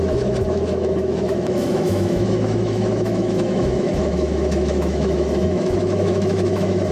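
Stainless steel potato peeling machine running: a steady motor hum with potatoes tumbling and knocking in the spinning drum as water is poured in.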